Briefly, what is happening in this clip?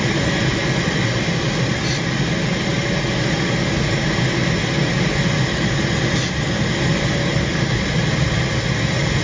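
Steady rush of airflow over the canopy of a Duo Discus glider in flight, heard from inside the cockpit, with no engine sound. A faint steady tone runs underneath.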